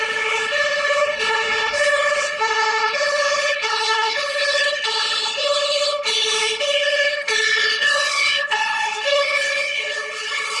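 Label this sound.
fire engine siren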